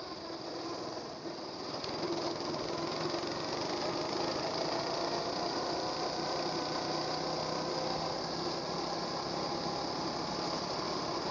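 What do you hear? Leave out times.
Small gasoline engine of a motorized wagon go-kart running hard under load.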